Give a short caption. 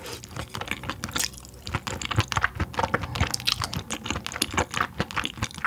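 Close-miked chewing of yellowtail (bangeo) dishes.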